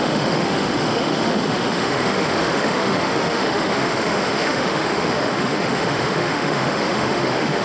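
Steady sound of a mountain river flowing over rocks.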